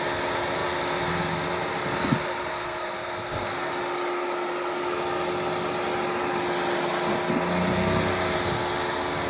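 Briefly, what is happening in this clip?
A steady motor whine holding one pitch throughout, over a lower rumble that rises and falls.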